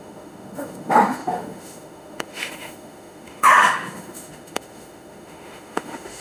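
Small dog barking: a bark about a second in, a softer one after it, and a louder bark about halfway through, followed by a few faint sharp clicks.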